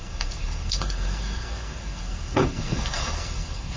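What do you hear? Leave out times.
Scattered short clicks and knocks.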